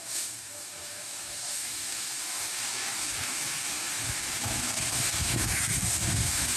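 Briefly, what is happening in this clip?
Dry leaves and twigs crackling and crunching as someone moves through dry scrub and leaf litter, in scattered bursts.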